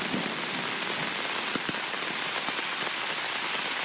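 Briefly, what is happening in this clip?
Heavy rain falling steadily throughout.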